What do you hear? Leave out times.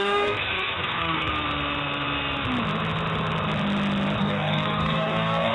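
2000 Yamaha R6's 600 cc inline-four engine at track pace. The revs hold high.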